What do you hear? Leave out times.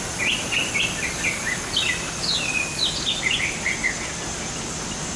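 Small birds chirping and calling in short, repeated notes.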